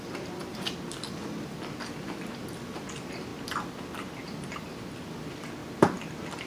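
A man chewing a mouthful of curry chicken close to the microphone, with small wet mouth clicks. A sharp tap of the plastic fork on the takeout plate about five and a half seconds in.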